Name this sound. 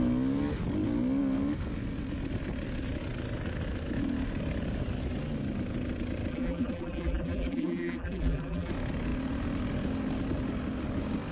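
dirt bike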